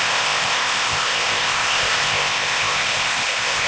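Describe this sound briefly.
Rotary hammer drills hammer-drilling up into a concrete beam.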